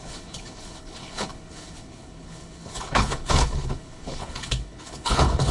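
Trading cards and plastic card holders being handled and set down on a desk while sorting: two short bursts of knocks and clatter, one about three seconds in and one near the end.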